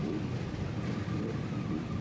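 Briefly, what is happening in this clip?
Many motorcycle engines running together, a loud continuous rumble with engines revving up and down as the group of bikes pulls away.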